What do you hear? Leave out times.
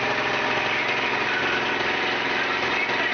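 Motorboat engine running steadily at one unchanging pitch, loud and close.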